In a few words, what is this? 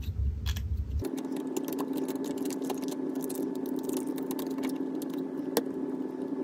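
camera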